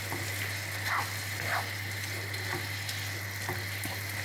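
Noodles with chicken sizzling in a non-stick frying pan, stirred with a wooden spoon: a steady hiss with a few soft scrapes and knocks of the spoon against the pan.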